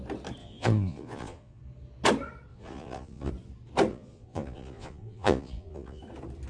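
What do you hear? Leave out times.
Spring latch of a newly fitted stainless-steel ball doorknob clicking as the knob is turned and released again and again, testing that the latch works.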